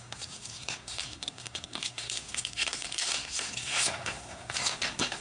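Packaging being handled and pulled off a drawing tablet: irregular crinkling, rustling and small clicks of the wrapping against the tablet's casing.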